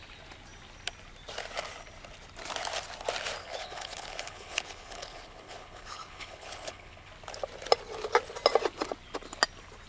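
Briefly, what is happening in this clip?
Paper crinkling and rustling in long stretches as a sheet is pressed and folded into a cooking pot.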